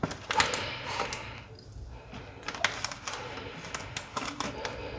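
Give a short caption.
Clear plastic fish bag crinkling and rustling as fingers work at its tied knot, with a run of small irregular clicks.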